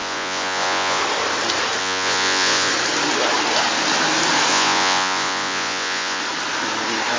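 Rain falling: a steady, even hiss that swells slightly in the middle.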